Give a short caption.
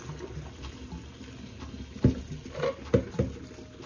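Hot crab-boil water poured from a pot into a stainless steel colander, splashing and draining through the holes.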